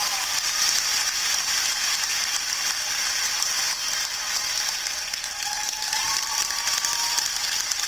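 Steady high-pitched mechanical whirring and hiss, with faint wavering tones beneath, cutting off abruptly near the end.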